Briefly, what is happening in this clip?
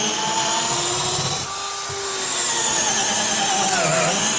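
Bosch 12-volt cordless drill on its low speed setting, boring into a wooden block with a large twist bit, its motor whining steadily under load.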